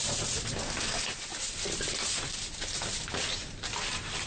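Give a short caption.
Construction paper rustling and rubbing as hands slide it and press it down onto cardboard. The scrapes and crinkles come and go unevenly.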